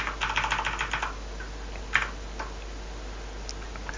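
Computer keyboard typing, faint: a quick run of keystrokes for about a second, then a few single key presses spaced out.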